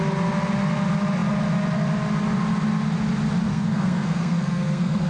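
VITA-01 race car's 1.5-litre four-cylinder engine running hard under load, heard from the onboard camera, at a steady pitch with a small shift about four seconds in.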